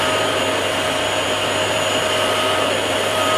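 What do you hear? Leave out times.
Vacuum cleaner motor running steadily with a constant whine, its narrow nozzle sucking at the fins of a split air conditioner's indoor coil.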